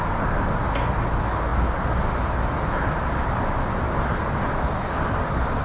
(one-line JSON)
{"title": "Innsbrucker Straße, Magdeburg - Cars, birds, leaves, background highway", "date": "2018-12-23", "description": "Dead end side street, Tascam-DR07. Normalization, very light compression, noise removal.", "latitude": "52.11", "longitude": "11.61", "altitude": "57", "timezone": "Europe/Berlin"}